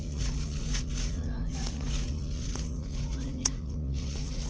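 Clear plastic packaging crinkling and rustling as a squishy toy is handled, with one sharp click about three-quarters of the way through.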